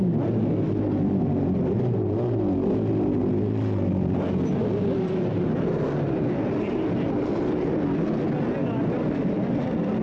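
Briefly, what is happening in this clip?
Racing motorcycle engines running and being revved, their pitch rising and falling in overlapping waves.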